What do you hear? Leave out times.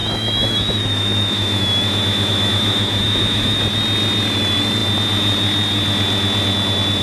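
Quadcopter's brushless motors and 15-inch propellers running in flight, heard from a camera mounted on the craft: a steady high whine that wavers slightly in pitch over a low hum from the props.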